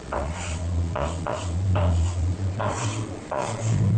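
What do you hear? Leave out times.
White and coloured chalk writing on a small blackboard: about a dozen short, separate taps and scratches of chalk strokes at an uneven pace.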